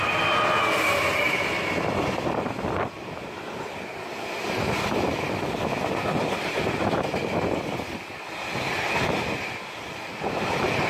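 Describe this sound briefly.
A DB Cargo Class 66 diesel locomotive, with a two-stroke V12 engine, passes hauling a train of ballast wagons.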